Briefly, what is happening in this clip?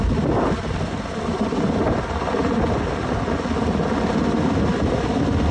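UH-60 Black Hawk helicopter overhead.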